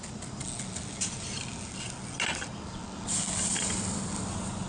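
A flux brush scratches lightly at a metal seam, then a sharp clack sounds about halfway through. Near the end a hot soldering iron is laid on the fluxed joint, and the flux gives a brief hissing sizzle that fades away.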